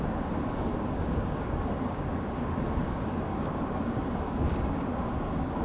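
Steady road and engine noise heard inside the cabin of a car driving along a highway.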